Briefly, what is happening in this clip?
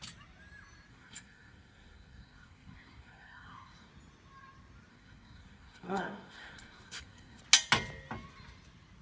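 Steel swing-away arm of a hitch-mounted cargo carrier being swung and pushed into place: after a quiet stretch, sharp metal clanks.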